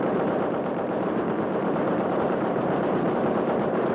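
.50-calibre Browning M2 heavy machine gun on an M113 armoured personnel carrier firing a long sustained burst, the shots running together into one continuous noise.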